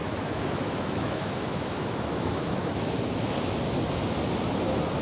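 Ocean surf breaking on a sandy beach: a steady rushing wash of waves.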